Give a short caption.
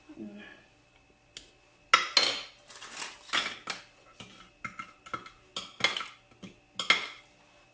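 Metal fork clinking and scraping against a ceramic plate while biscuits are broken up on it: irregular sharp strokes in clusters with short quiet gaps.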